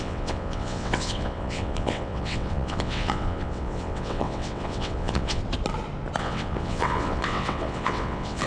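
Pickleball rally: about a dozen sharp pops of paddles striking the plastic ball and the ball bouncing on the hard court, spaced a second or less apart and coming quicker near the end. Shoes scuffle on the court, and wind rumbles on the microphone.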